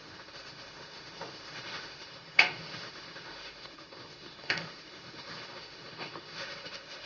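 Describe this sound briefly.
Chicken masala sizzling as it fries in a pan, a steady hiss.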